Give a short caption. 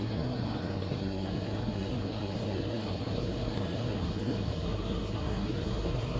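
Volvo B7TL double-decker bus heard from the upper deck, its engine cooling fan making a high-pitched, hoover-like screech over the engine and road noise.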